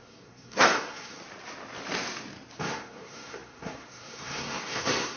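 Rustling of crumpled packing paper and light knocks and clatter of corrugated plastic (coroplast) snowflake pieces being handled in a cardboard box, with the sharpest knock about a second in and another near three seconds.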